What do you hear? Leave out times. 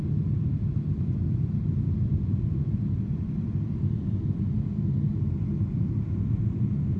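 Steady low rumble of a jet airliner heard inside the passenger cabin as it taxies slowly, engine and rolling noise at an even level throughout.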